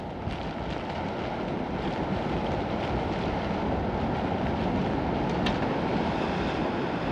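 Hurricane-driven surf breaking and washing over shoreline wreckage in strong wind: a steady, heavy rush of water and wind, deepest in the low range.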